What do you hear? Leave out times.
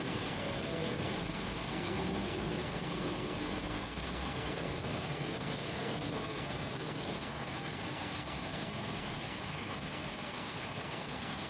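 Automatic carpet washing machine running steadily, its rotating brush discs scrubbing a carpet on the conveyor: an even, loud rushing noise with a strong hiss.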